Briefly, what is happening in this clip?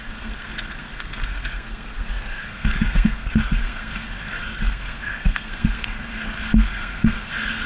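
Mountain bike riding down a dirt freeride trail, heard from a camera on the bike or rider: a steady rolling, rattling noise broken by sharp knocks from bumps and landings.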